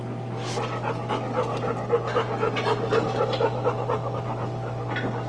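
A dog panting in quick, even breaths, a few a second, over a steady low hum.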